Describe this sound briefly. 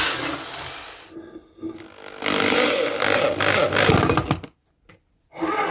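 A bench drill press starts up and runs steadily, its bit cutting into a brass block with some whining squeals.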